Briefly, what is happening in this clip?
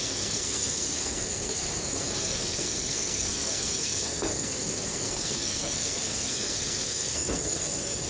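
Jumbo-roll toilet paper production machinery running: a loud, steady high hiss over a mechanical rumble.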